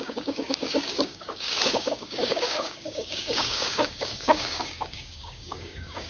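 A flock of hens clucking as they forage, with a quick run of clucks about half a second in and scattered single clucks after.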